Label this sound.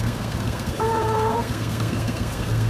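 chicken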